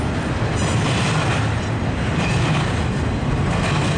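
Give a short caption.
Intermodal freight train's cars rolling past, double-stack container cars and trailer-carrying flatcars: a steady rumble of steel wheels on rail.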